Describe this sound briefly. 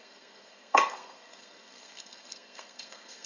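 Spoon scraping and knocking against a metal mixing bowl and a pan while ground-meat filling is scooped out and spread: scattered clicks and clinks.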